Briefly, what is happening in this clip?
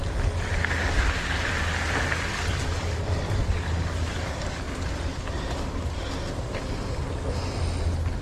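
Wind rushing over the microphone during a bicycle ride, over a steady low rumble.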